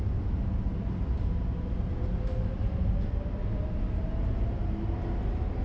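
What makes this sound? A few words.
subway train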